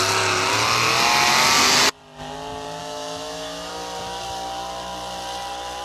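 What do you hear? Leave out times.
A pulling tractor's engine running flat out, very loud, as it hauls a weight-transfer sled down the track.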